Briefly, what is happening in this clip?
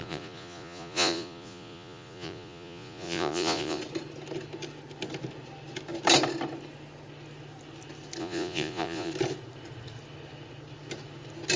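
Spoon scraping built-up frost off the inside walls of a freezer.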